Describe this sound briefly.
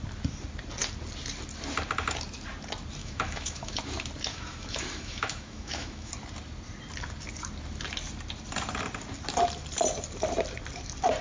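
A dog gnawing a raw marrow bone.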